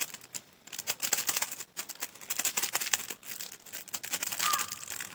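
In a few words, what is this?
plastic packet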